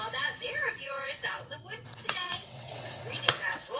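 An indistinct voice in the background, with two sharp knocks on a hard countertop, about two seconds in and again about a second later, as paper is pressed and creased flat by hand.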